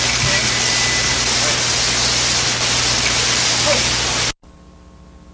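Heavy hiss and low hum of an old live recording's room sound, with faint voices in the background. It cuts off abruptly about four and a half seconds in, leaving only a faint electrical hum.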